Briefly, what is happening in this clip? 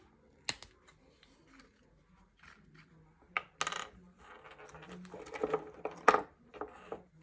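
Hands handling small tools and a glue bottle on a wooden workbench.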